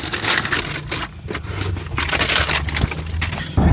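Close, irregular crinkling and rustling, like paper or packaging being handled right by the microphone. Near the end, a louder steady low rumble comes in.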